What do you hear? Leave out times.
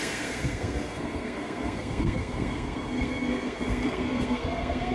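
Train crossing a steel truss railway bridge, close by.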